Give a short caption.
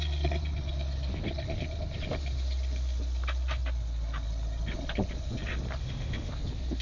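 Rock-crawling buggy engine running at low revs in a steady low rumble that swells and drops with the throttle as the buggy crawls up slickrock.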